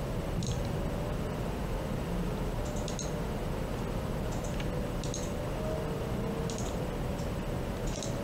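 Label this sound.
computer mouse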